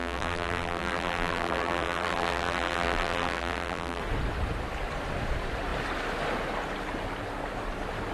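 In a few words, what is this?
waves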